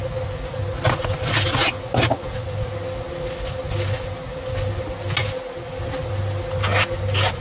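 Hands handling unboxed earbud accessories: paper rustling as a printed manual is leafed through, with scattered short clicks and taps, the sharpest about two seconds in, and the zippered carrying case handled near the end. A faint steady hum runs underneath.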